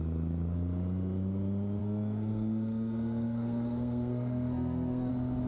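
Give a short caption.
Motorcycle engine running under load, heard from the rider's own bike.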